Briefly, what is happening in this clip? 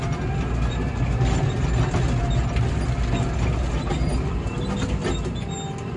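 Komatsu WA100 wheel loader's 4.9-litre diesel engine running under load while pushing snow with its front blade, heard from the cab, with short squeaking glides over the engine sound.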